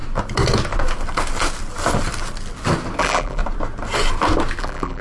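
Cellophane wrap crinkling and tearing with cardboard rubbing as a sealed trading-card hobby box is handled and unwrapped, in irregular crackling rustles with a few louder snaps.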